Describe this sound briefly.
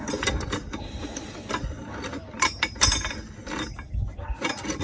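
Metal wrench clicking and clinking on the nut of a threaded-rod support jack as it is turned in short strokes, snugging the jack up just to catch the slide-out frame.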